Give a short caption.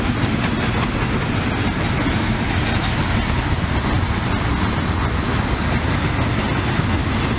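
Double-stack container freight train passing, its well cars rolling by with a steady rumble of steel wheels on rail.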